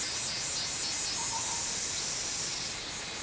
種瓜坑溪, 南投縣埔里鎮 - For downstream valley
Cicada sounds, Bird sounds, stream, For downstream valley
Zoom H2n MS+XY